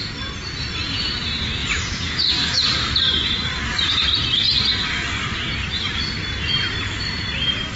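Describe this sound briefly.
Several birds singing and calling in overlapping short chirps and trills, faint, over a steady low background hiss.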